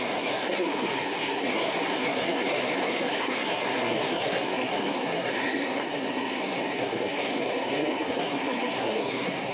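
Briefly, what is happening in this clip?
Running noise of a passenger train heard from inside the carriage: a steady rumble of wheels on rails at speed.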